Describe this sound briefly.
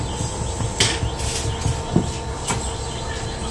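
Moulding sand being packed and rammed by hand into metal casting flasks.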